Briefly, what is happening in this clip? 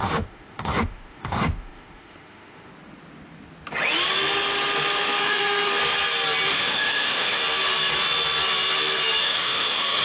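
Four short scratchy strokes.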